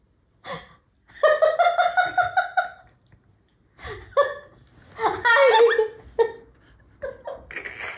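Amazon parrot imitating laughter: a run of about eight even, high-pitched 'ha' notes, followed by several shorter squawky calls and chatter.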